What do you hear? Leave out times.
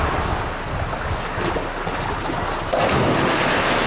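Open-sea wash and wind buffeting the microphone, a steady rushing noise.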